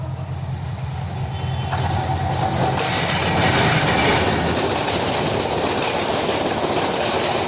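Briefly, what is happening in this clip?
Hyundai Rotem diesel-electric locomotive and its passenger coaches passing close at speed.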